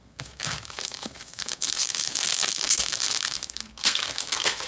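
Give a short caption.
Foil wrapper of a Magic: The Gathering Kaldheim booster pack crinkling and tearing as it is ripped open by hand.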